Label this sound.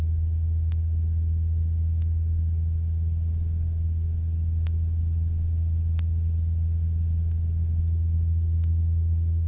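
airplane engine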